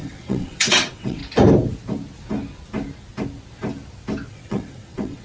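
Handling of a small plastic micellar water bottle: a sharp click about half a second in, then a louder dull thump. A soft, steady ticking about two and a half times a second runs underneath.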